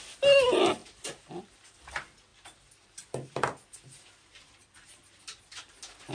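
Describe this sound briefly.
Corgi puppy crying out while being brushed, a protest at the brushing.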